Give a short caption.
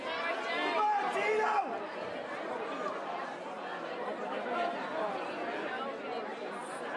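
Crowd of spectators talking and calling out all at once, many voices overlapping in a large hall.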